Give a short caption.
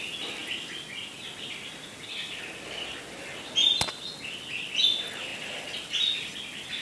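Spanish timbrado canary nestlings begging with high, thin chirps in repeated bouts as they are hand-fed from a syringe.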